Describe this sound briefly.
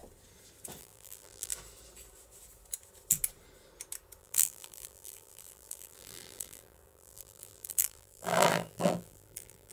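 Small metallic clicks and taps from a DOM IX lock cylinder with a gear ring being handled and reassembled by hand.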